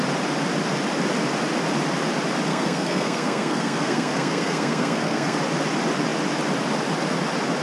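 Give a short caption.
Rushing mountain creek water, a loud steady rush.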